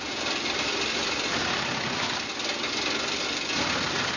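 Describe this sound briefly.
Heizohack wood chipper running and chipping logs: a steady, loud machine noise with a few sharper knocks as wood is fed through and chips are blown out of the chute.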